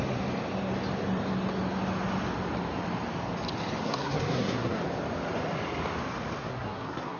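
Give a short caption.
Road traffic noise with the steady hiss of passing vehicles.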